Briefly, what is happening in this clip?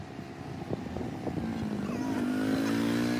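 Small motorcycle engine running.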